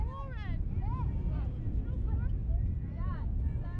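Wind buffeting the microphone in a steady low rumble, with girls' voices calling out across the field in short high shouts throughout.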